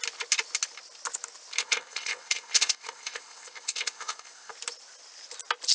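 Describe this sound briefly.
Small metal hand tools and pocketknife parts clicking and clinking as they are handled on a wooden workbench: a long string of sharp, irregular clicks.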